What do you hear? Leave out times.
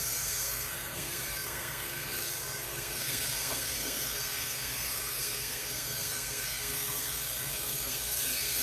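Andis two-speed pet clipper with a clipper-vacuum hose attached, running steadily as it trims a long-haired cat's coat through a comb attachment while the hose sucks up the clipped fur: a constant rushing hum with a steady whine.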